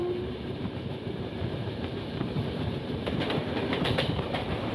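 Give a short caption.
Two long blasts of an Indian Railways train horn, each held on one steady tone.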